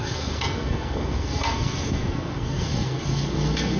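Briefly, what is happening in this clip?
Knife work on a hanging goat carcass.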